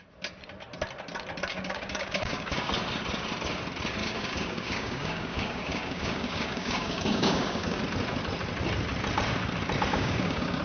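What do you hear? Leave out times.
A small single-cylinder diesel engine on a homemade cart starts up and runs steadily with a fast even beat.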